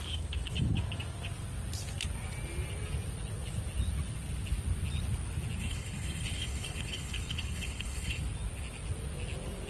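Low wind rumble on the microphone, broken by a few sharp clicks, the loudest about two seconds in, and by bursts of fast, high ticking. Near the end comes a wavering animal call.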